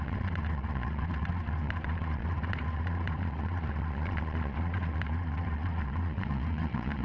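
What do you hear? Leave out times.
Winged sprint car's V8 engine being warmed up, heard from on board the car, running at a low steady pace.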